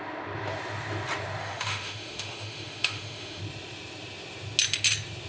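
Steel spoon stirring curry gravy in a kadai, clinking and scraping against the pan a few times and in a short cluster near the end, over a steady sizzle of the gravy cooking on the gas flame.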